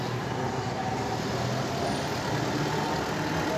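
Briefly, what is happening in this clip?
A two-car Alexandria Raml tram passing close by, its wheels running on the rails with a steady rumble.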